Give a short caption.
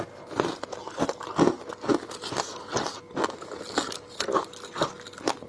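Hard frozen flavoured ice pieces bitten and crunched close to the microphones: a dense run of sharp crunches with short pauses between bites as the ice is chewed.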